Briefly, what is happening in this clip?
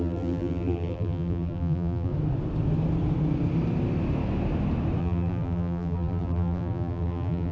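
City street traffic: cars, taxis and a truck drive past with a steady low engine rumble.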